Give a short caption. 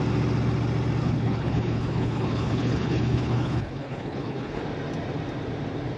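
Car engine and road noise heard from inside the cab while driving on a paved road.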